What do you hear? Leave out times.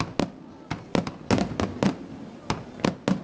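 Aerial fireworks display.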